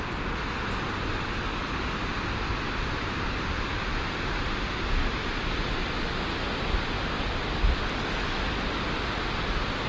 白沙屯漁港, Tongxiao Township - In the fishing port of the beach
In the fishing port of the beach, Fireworks and firecrackers sound
9 March 2017, 11:40